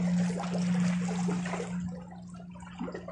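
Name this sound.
waves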